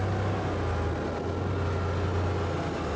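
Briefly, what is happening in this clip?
Steady loud drone of engines and machinery on an airport ramp around a parked airliner: a low rumble that rises and falls in level now and then, with a steady high-pitched whine running through it.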